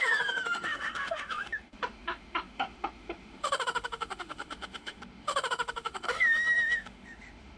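A man and a woman laughing together in several bursts of rapid, breathy pulses, some of them high-pitched.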